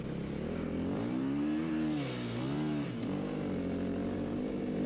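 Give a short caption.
Snowbike engine, a dirt bike engine driving a snow track, running hard under throttle.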